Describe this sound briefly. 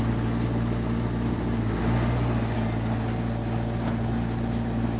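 Diesel engine of an HW60 wheeled excavator running steadily, its pitch shifting a little as the arm and bucket spread and level sand.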